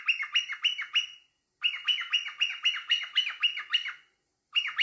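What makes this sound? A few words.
cockatiel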